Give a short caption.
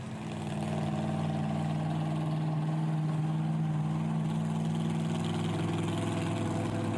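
Mega truck's engine running.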